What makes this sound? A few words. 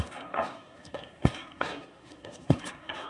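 racket ball hits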